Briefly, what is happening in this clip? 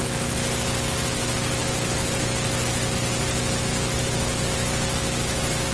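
Steady faint hiss with a low electrical hum and no other sound: the empty soundtrack of a silent home-movie film transfer.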